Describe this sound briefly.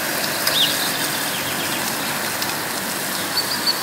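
A small bird chirping faintly in short, high, falling calls, about five of them.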